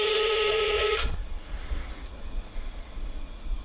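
Mobile phone ringback tone of a call that is ringing and not yet answered: a steady beep that stops about a second in, then the silent part of the ringing cycle.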